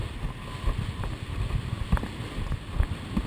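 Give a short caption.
Windsurf board planing fast over choppy water: a steady rush of water and wind, broken by frequent sharp, irregular slaps as the board hits the chop.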